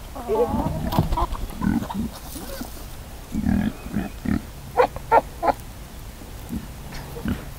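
Backyard hens softly clucking and murmuring as they peck at a pan of mixed seed feed, with a run of short, quick clucks about four and a half seconds in.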